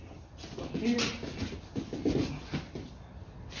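Single-leg takedown on a foam wrestling mat: scuffling feet, then a quick cluster of thuds about two seconds in as the partner's body drops onto the mat, with a short vocal sound at the same time.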